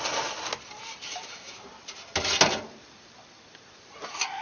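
Metal carburetor part scraping and knocking against the inside of a metal gallon can of carburetor cleaner as it is pushed down into the liquid. There is rubbing at the start and a louder knock about two and a half seconds in.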